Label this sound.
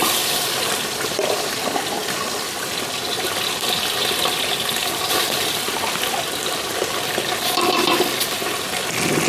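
frying food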